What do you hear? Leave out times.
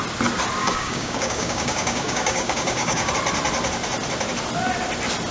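Soft graphite drawing pencil shading on drawing paper.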